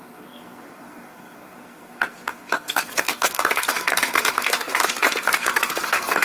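A handful of people clapping by hand: quiet for about two seconds, then a few separate claps that quickly thicken into steady, close applause.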